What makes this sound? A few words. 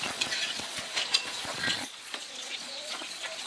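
chicken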